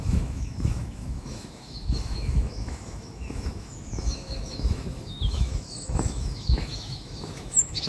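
Footsteps of someone walking on a paved path, about two steps a second, with small songbirds chirping and whistling; a short rapid trill near the end.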